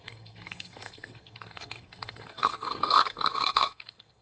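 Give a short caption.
Small metal fittings of a kitchen mixer tap clinking and scraping as a nut is screwed onto the tap's threaded fitting by hand.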